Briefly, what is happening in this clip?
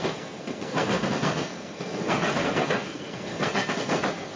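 Triple Crown RoadRailer train rolling past, its trailers' steel wheels clattering on the rails in a steady clickety-clack.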